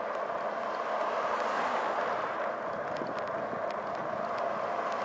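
Steady rushing wind and road noise from riding a bicycle along a paved road, heard on a camera mounted on the bike, with a few faint light ticks.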